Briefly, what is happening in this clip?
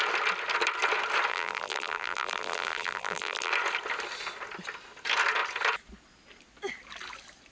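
River snails and eggs being scrubbed by hand in water in a large metal wok: water sloshing, with shells clicking and scraping against each other and the pan.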